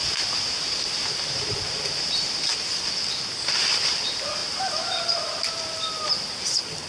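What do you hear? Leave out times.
Scissors snipping broccoli leaves off the plants, with the leaves rustling: scattered sharp clicks and a few low thumps over a steady high-pitched hum.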